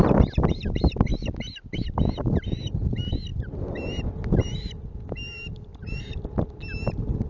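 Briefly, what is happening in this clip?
Ospreys calling.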